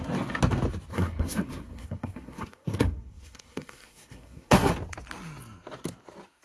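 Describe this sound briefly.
Hard plastic tool carry cases being shifted and lifted, knocking and scraping against each other in a run of irregular thunks and clicks.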